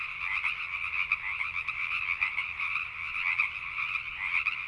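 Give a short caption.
Dense, unbroken chorus of many Pacific tree frogs (Pacific chorus frogs) calling at once, their overlapping calls merging into a steady loud din.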